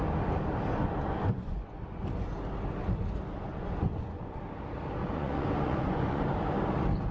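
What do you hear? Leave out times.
Steady road noise inside a car driving at highway speed: tyre roar and engine drone.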